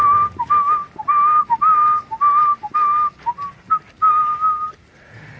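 A person whistling a repeated two-note call, a short lower note then a longer higher one, about two a second, stopping about four and a half seconds in. It is a whistle to call the dogs back after losing sight of them.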